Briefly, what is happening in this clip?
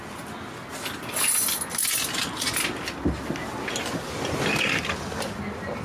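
Scattered clicks, knocks and light metallic clatter, with a couple of dull thumps, coming in short bunches several times over a faint steady hum.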